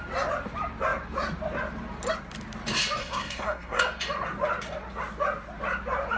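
Several shelter dogs barking and yipping at once, a dense jumble of short overlapping barks and yips. A brief rustling noise cuts in about two and a half seconds in.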